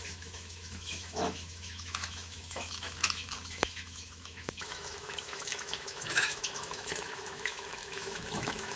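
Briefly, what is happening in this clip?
Whole fish frying in hot oil in a steel pot.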